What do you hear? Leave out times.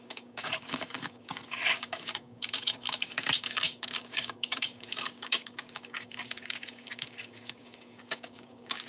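Hands handling paper cash and plastic binder envelopes: a steady run of rustles, crinkles and light clicks.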